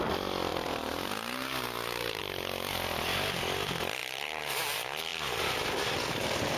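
Dirt bike engine revving hard, its pitch climbing and falling in two bursts, as the rear wheel spins in loose dirt and sprays a roost.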